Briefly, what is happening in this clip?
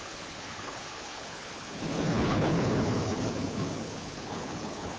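Heavy rain falling steadily.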